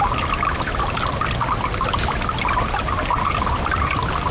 Lone Wolf Trail Spring, Ballwin, Missouri, USA - Lone Wolf Hill
Recording of a spring emptying into a pool at the base of steep hill along Lone Wolf Trail in Castlewood State Park. A deer higher up the hill can be heard stomping its scent into the ground.